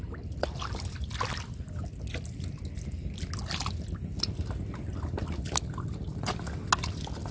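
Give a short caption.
Hands groping through shallow muddy water: scattered small splashes, drips and wet squelches of mud over a steady low rumble.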